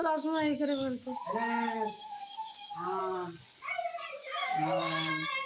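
A person's voice making several long, drawn-out wordless cries with wavering pitch, somewhat like howling.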